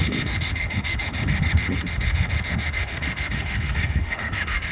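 Spirit box sweeping through radio stations, giving a steady hiss of static chopped about ten times a second, with wind rumbling on the microphone.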